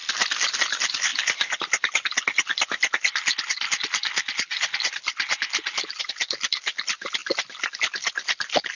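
Ice rattling hard inside metal cocktail shakers as a margarita is shaken to chill it: a fast, steady rattle of many strikes a second.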